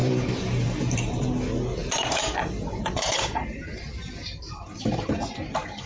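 Glass tumblers being hand-washed: sharp clinks of glass knocking against glass and the counter, in a cluster around the middle and a few more near the end, over a low steady hum.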